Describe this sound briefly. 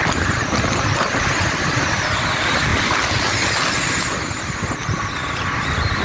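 Steady rushing road and wind noise of a vehicle travelling at highway speed on a concrete road.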